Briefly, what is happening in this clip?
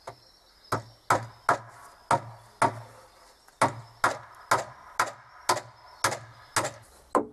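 Hammer blows on wooden boards, most likely driving nails: a few blows.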